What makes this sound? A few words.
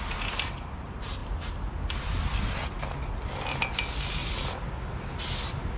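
spray paint can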